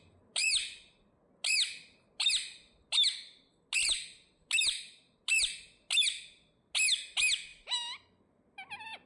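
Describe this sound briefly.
Rose-ringed (Indian ringneck) parakeet squawking.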